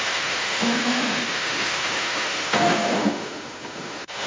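Cubed potatoes and capsicum sizzling as they fry in oil in an aluminium kadhai, stirred with a metal spatula. Near the end the sizzle drops away sharply as a steel plate is set over the pan as a lid, and a single sharp click follows.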